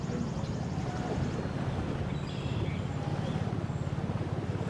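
Lakeshore ambience: steady wind buffeting the microphone over small waves lapping the sandy shore, with a few brief high bird calls about halfway through.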